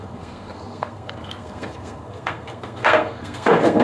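Hands handling snowmobile battery cables and the metal ring terminals: quiet at first, then a few light clicks and a burst of clinking and rattling in the second half.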